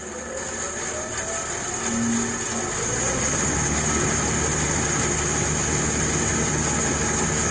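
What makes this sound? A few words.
bandsaw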